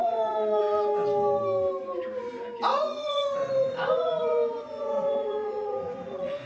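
Husky howling: long drawn-out howls that start sharply and slide slowly down in pitch, with a new howl about three seconds in and two howling voices overlapping at times.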